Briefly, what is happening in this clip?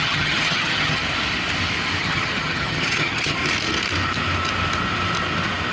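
HO scale model train running around a loop of track: the locomotive's small electric motor whines and the wheels clatter on the rails.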